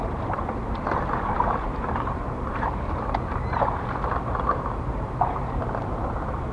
Utena, Lithuania, in pontoon bridge
little microphones placed under pontoon bridge